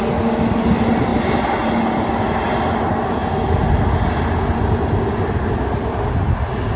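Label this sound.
train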